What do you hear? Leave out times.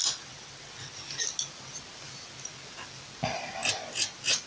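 Metal palette knife scraping and tapping on a palette as it works decorative plaster.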